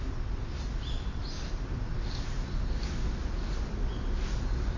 gardens sonority, birds, traffic noise